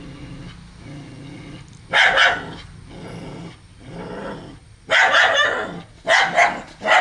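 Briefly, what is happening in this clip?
Small white dog barking repeatedly in loud bursts, with fainter barks between, at an unfamiliar puppy it does not yet accept.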